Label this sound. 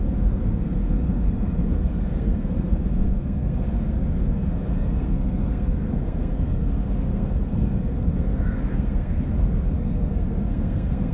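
car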